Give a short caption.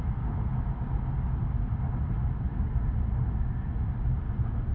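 Tohoku Shinkansen train running at speed, heard inside the passenger cabin: a steady low rumble and rolling noise with a faint steady whine.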